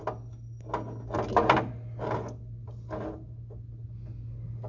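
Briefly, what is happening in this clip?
Irregular small clicks and scrapes of wires and crimped terminals being handled and slid under the screw terminals of a circuit board's terminal block, over a steady low hum.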